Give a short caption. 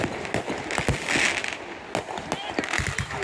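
Consumer aerial fireworks going off: many sharp bangs at irregular intervals over continuous crackling, as shells rise and burst overhead and across the neighbourhood.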